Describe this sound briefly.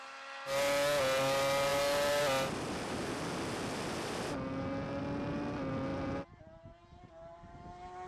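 Rimac Nevera hypercar and racing motorbikes accelerating flat out down a quarter-mile drag strip, heard in several cut-together shots.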